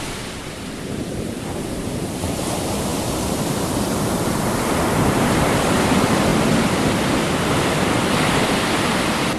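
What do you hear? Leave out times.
Ocean surf: waves breaking and washing in with a continuous rush that swells and ebbs in three slow surges.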